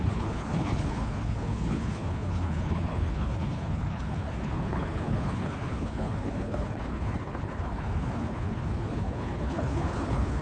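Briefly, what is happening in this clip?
Steady road traffic on a city street: vehicles passing.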